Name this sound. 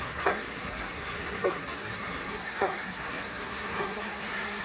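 water pump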